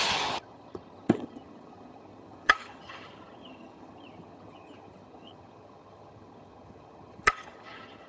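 Softball bat hitting front-tossed balls: three sharp cracks, the second and third with a short ring, a second or several apart. A loud rush of noise cuts off under half a second in.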